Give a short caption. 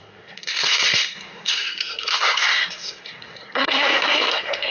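Glass marbles clattering: a few short rattles.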